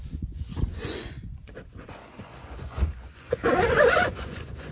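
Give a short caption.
Rasping and rustling of gear being handled as a rifle is drawn out of a soft rifle case, with the case's zipper running in stretches.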